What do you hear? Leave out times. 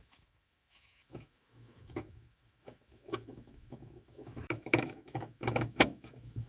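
Rustling and scraping of things being handled. After a short break comes a run of irregular clicks and knocks.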